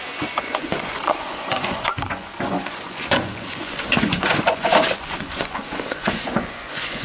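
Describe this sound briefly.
Grooming brush strokes on a miniature pony's coat.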